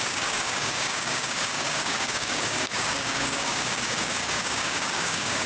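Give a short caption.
Steady rush of water churning and splashing in a koi pond, from water welling up at the surface.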